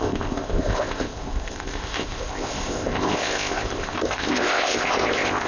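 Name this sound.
water splashing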